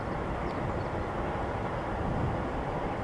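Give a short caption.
Boeing 747-400 freighter's four jet engines running with a steady roar as the jumbo taxis after landing.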